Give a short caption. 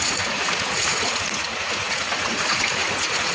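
Sea water rushing and splashing along a moving outrigger boat's hull and outrigger, a steady wash broken by a few light knocks.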